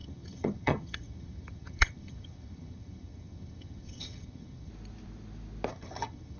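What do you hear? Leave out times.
Scattered clicks, taps and crinkles of hands handling small plastic containers.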